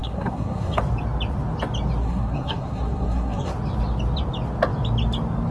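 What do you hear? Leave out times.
A game hen clucking low to her young chicks, which peep in short high notes scattered throughout, with a few sharp taps from the birds on the ground.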